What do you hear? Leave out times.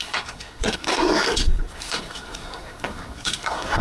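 Blue shark thrashing at the surface beside a small boat.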